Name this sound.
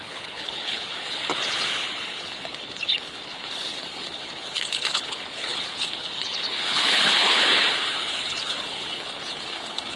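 sea waves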